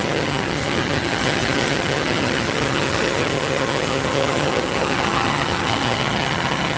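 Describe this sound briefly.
Farm tractor diesel engines running, a loud, steady rumble that neither rises nor falls.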